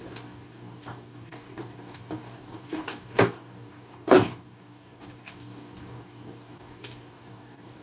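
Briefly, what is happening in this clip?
Groceries being put away: scattered knocks, clunks and clicks of containers being set down and cupboard or refrigerator doors handled, a few sharper knocks standing out, over a steady low hum.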